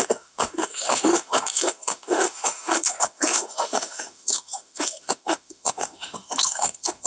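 Close-miked eating of ramen noodles: slurping and chewing, a quick, irregular run of short wet smacks and clicks.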